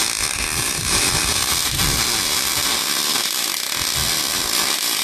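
MIG welding arc on aluminium, struck right at the start and running as a steady crackling hiss, the sound of a learner's practice weld bead in progress.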